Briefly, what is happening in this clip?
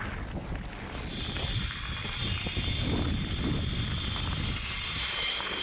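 Wind buffeting the microphone of a mountain bike's camera on a dirt singletrack ride, with knobby tyres rolling over dirt and loose stones. A high buzz runs underneath and drops out a few times.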